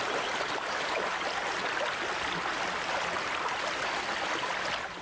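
Stream water running and splashing, a steady rushing with small splashes, easing slightly near the end.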